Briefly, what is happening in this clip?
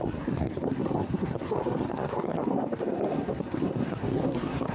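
Sailing yacht under way: a steady low engine hum beneath wind buffeting the microphone.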